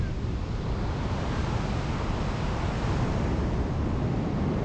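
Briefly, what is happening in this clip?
Air rushing over a helmet-mounted camera's microphone during wingsuit flight.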